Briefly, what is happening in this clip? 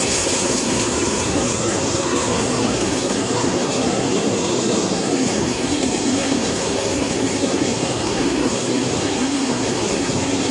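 Freight train of tank cars rolling steadily past at close range: a continuous, even rush of steel wheels on rails that holds at the same loudness throughout.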